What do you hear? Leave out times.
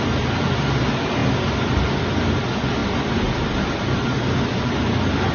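Steady, even hiss-like noise with a faint low hum underneath, unchanging throughout, with no distinct events.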